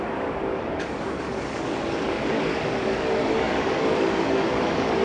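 Steady hum of a taxiing turboprop airliner's engines and propellers, with a held drone underneath that grows a little louder from about halfway through as the aircraft comes closer.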